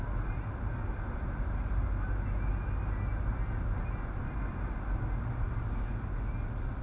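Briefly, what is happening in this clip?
Steady road and engine noise inside a car's cabin, cruising at highway speed of about 57 mph.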